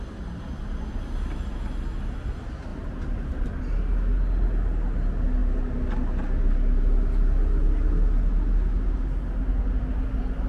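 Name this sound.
traffic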